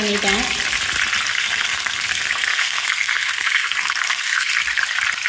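Battered mushroom pieces deep-frying in hot oil in a kadai, a steady sizzle, with one sharp knock near the end.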